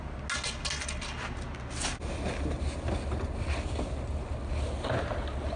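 Junk and garbage bags thrown down onto a dump's debris pile, landing with a few scattered knocks and crashes, the loudest about five seconds in, over a steady low rumble.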